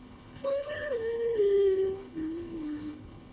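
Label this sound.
human voice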